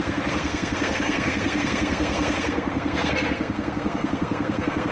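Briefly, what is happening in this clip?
Engine-driven circular saw on a mobile sawmill running steadily while its large blade rips lengthwise through a log.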